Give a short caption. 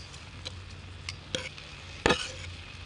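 Frying pan of pork strips sizzling steadily as it is tipped out.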